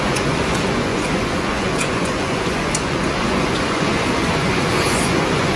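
Heavy rain falling steadily, a loud, even hiss with a few faint clicks over it.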